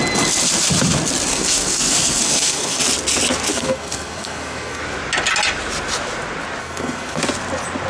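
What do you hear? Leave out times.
Plastic bag rustling and clicks of handling at the fuel dispenser.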